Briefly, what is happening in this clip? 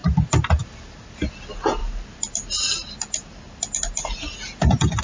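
Computer keyboard typing and mouse clicks: scattered single clicks and short runs of keystrokes, with a few duller knocks along the way.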